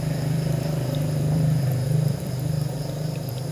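A puppy's low, continuous rumbling growl while it is force-fed milk from a bottle it refuses, with a short higher whine near the end.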